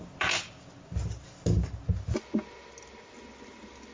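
Close handling noise of small knife parts and tools on a work surface: a series of knocks and rubs, the loudest about half a second in and another a little before two seconds in, then it goes quiet.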